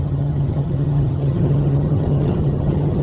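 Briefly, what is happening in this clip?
Running noise heard inside the carriage of a JR Central 383 series limited express train in motion: a steady low rumble of the wheels on the rails, with a few faint clicks.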